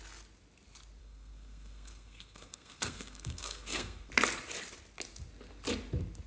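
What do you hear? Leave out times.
Hands squishing, poking and stretching glossy blue slime studded with small beads, giving dense sticky crackling and popping.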